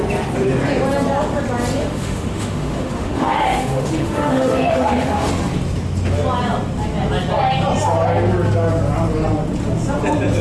Walnut Creek, CA, USA - Tickets
Someone taking tickets for a movie. Recorded with a Samsung S5 Android phone.